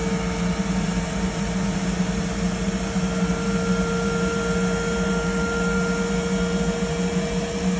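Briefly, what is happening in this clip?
Lochinvar Knight fire-tube boiler running: a steady hum with faint whining tones from its combustion blower and circulator.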